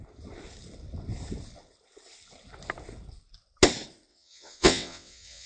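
Two shotgun shots about a second apart, fired at a flushed quail, with the first low rumbling noise of the field before them.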